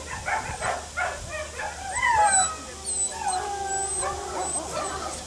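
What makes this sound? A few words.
dog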